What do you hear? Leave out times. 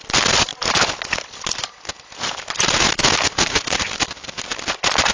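Irregular clicking, scraping and rustling of hand and tool work as a BMW E60 diesel's glow plug control module is refitted and bolted back in place.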